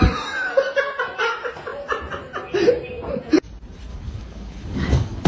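A person laughing in repeated bursts for about three and a half seconds, cut off suddenly, followed near the end by a single loud thump.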